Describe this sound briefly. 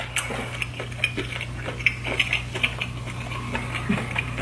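Close-miked mouth sounds of a person biting and chewing seafood-boil shrimp and corn, with many short sharp clicks, over a steady low hum.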